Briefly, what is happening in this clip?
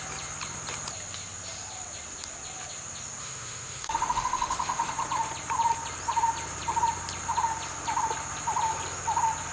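Outdoor insect chorus holding one steady high-pitched trill.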